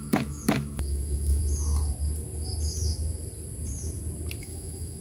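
Three knocks of a stone pestle pounding boiled jengkol beans in the first second, then a low rumble, with faint bird chirps.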